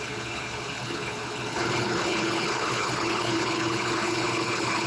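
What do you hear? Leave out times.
JET horizontal metal-cutting band saw running, its blade cutting through a steel bar.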